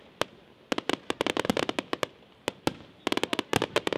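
Di Matteo fireworks display going off in dense volleys of sharp bangs, several clusters with brief gaps between them, as low fans of comets and stars are fired.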